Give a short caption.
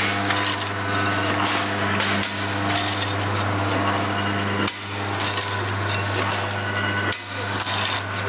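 Automatic liquid sachet packing machine running.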